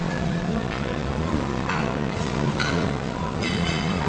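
Busy buffet restaurant ambience: a steady murmur of diners' voices over a low rumble, with dishes and cutlery clinking about four times.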